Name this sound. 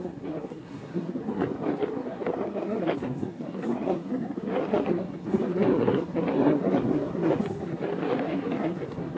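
wind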